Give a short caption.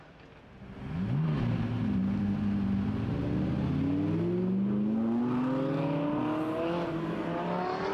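High-performance car engines accelerating hard, several separate pulls each rising steeply in pitch.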